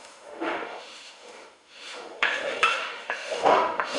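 Wooden spoon scraping chopped meat off a wooden cutting board into a stainless steel pot, with soft scrapes first and then a few sharp wooden knocks as the board and spoon are tapped clean.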